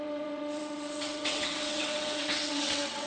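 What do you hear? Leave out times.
Hydraulic press humming steadily as its spike punctures a DJI Phantom 2 lithium-polymer drone battery.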